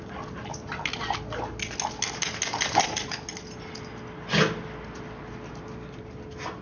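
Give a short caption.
Dogs moving and scuffling close by.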